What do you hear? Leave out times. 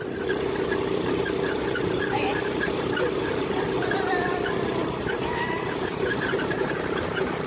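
Go-kart's small petrol engine running steadily as the kart drives along, with road noise from rough ground.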